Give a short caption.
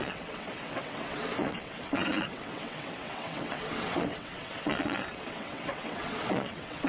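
Old water-powered sawmill running: a steady rushing noise.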